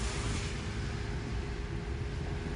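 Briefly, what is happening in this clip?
Steady road noise of a vehicle driving on a motorway.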